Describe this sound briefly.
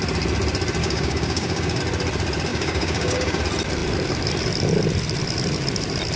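A diesel engine running steadily.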